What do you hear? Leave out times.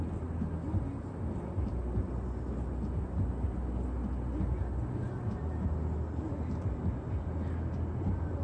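Steady low rumble of a car, heard from inside the cabin, with faint scattered ticks over it.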